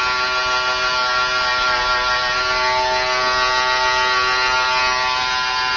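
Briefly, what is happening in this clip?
Electric hair clippers running with a steady high buzz while cutting lines into short hair.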